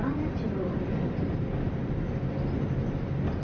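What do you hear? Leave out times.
City bus heard from inside the cabin while driving: steady engine and road rumble.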